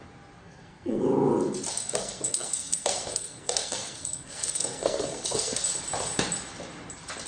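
A small terrier-type dog lets out one loud, short vocal sound about a second in, then pounces and scrambles after a cherry tomato, its claws clicking and skittering on a laminate floor, with a few more short vocal sounds in between.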